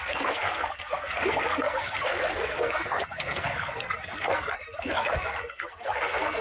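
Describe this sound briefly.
Small waves lapping and splashing against a rocky lakeshore, a steady irregular trickling and slapping of water.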